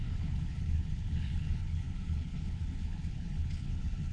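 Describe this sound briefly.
Steady low rumble and hum of machinery running aboard a motor boat, heard inside the cabin.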